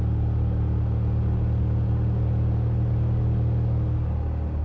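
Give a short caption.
Motorcycle engine running through a stock muffler on an Akrapovic header while riding.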